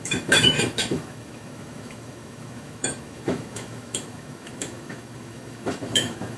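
Metal forks clinking and scraping on ceramic plates as food is eaten. A quick run of clicks comes in the first second, then single clinks follow every half second or so.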